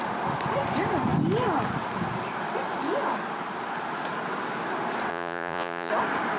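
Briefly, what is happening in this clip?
Footsteps of flip-flops slapping on concrete as a person walks a small dog at heel, over a steady outdoor noise haze.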